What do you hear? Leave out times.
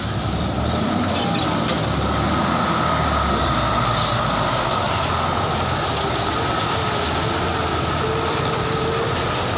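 Diesel engines of heavy Mitsubishi trucks labouring through deep mud.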